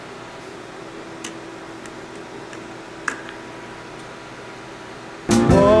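A few faint clicks from a laptop being worked by hand, then near the end the soundtrack of a clip played from the laptop starts loudly: a pitched, chord-like sound that slides up in pitch at its start and lasts about a second.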